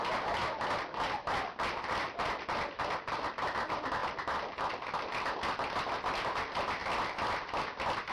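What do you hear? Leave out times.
A group of people clapping fast and loud without a break, as encouragement for a performer.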